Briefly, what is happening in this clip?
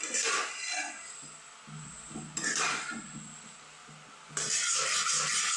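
A flat spatula scraping the bottom of a pan while stirring sugar and water into syrup: two single strokes.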